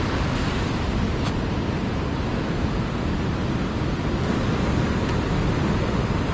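Steady rush of wind on the microphone over the wash of breaking surf.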